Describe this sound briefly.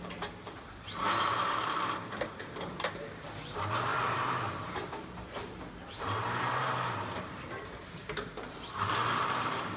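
Automatic grain and nut weighing and vacuum-packing machine running through its cycle.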